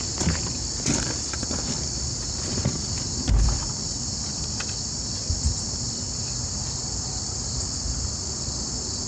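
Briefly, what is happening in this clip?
Steady, shrill chorus of insects, crickets among them.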